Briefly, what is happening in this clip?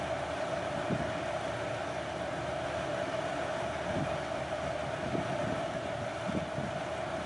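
Small diesel shunting locomotive running slowly while hauling passenger coaches: a steady engine drone with a held whine over a low rumble.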